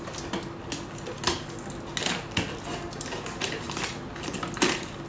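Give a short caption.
Foil inner seal on a plastic whey protein tub being pierced, torn and peeled off.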